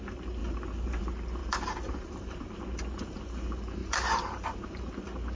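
Chicken broth boiling in a saucepan on an electric hot plate, with a spoon knocking sharply against the pans twice as rice is scooped in.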